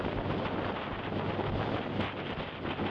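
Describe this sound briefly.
Wind buffeting the microphone over the rush of a motorboat's churning wake, with the boat's engine humming steadily underneath.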